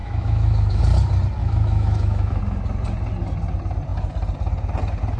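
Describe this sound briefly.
Ford farm tractor's diesel engine running steadily under load as it pulls a seven-disc plough through hard ground.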